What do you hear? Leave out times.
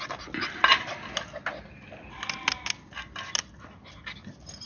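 A chained puppy tugging and biting at a wooden stick, with occasional small puppy noises.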